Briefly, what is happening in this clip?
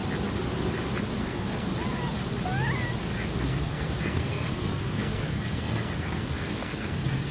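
Short, soft bird calls.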